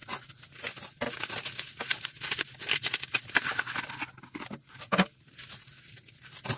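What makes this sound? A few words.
dried paste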